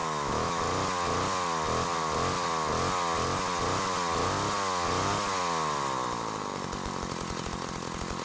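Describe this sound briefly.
McCulloch Mac 15 chainsaw's two-stroke engine running.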